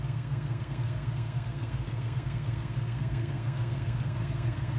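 LS3 6.2-litre V8 idling steadily at full operating temperature.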